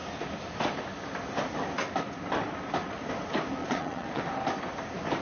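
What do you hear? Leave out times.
Passenger coaches rolling past behind a departing steam locomotive, their wheels clicking over rail joints many times.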